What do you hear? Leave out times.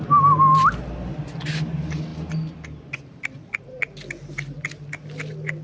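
Domestic pigeons cooing in low tones while feeding.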